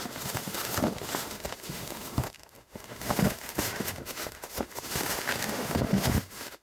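Clear plastic wrap crinkling and crackling as it is handled, with many sharp crackles, stopping about six and a half seconds in.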